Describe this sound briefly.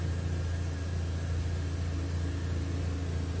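Leyland truck's 411 diesel engine pulling along the road, heard from inside the cab.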